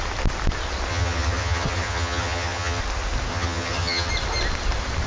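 Steady rain falling, with a few sharp ticks of single drops striking close to the microphone in the first two seconds. A bird chirps briefly about four seconds in.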